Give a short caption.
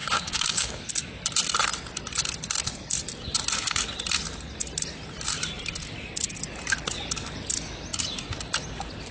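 Quick, irregular wet clicks and squelches as fingers work through the soft flesh of a large freshwater mussel and small round beads click together in the palm.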